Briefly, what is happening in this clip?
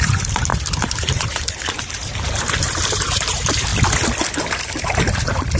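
Dogs splashing and wading in shallow lake water over a pebble shore, water sloshing and trickling around their legs and a driftwood log.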